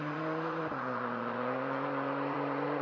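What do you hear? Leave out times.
BMW M2 G87's twin-turbo inline-six revving hard, its note climbing and dropping again and again as the car is driven sideways with tyre squeal. The sound comes in three loud runs with quieter stretches between them.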